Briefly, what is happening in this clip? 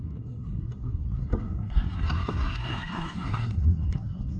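Wind buffeting the microphone and water slapping the kayak hull, heard as a steady low rumble.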